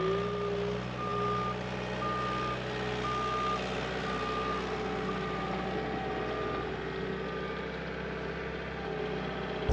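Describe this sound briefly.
Bobcat T320 compact track loader's diesel engine running as the machine works.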